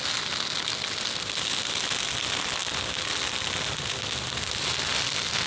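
Fire burning in forest fuels, crackling with scattered sharp pops over a steady hiss.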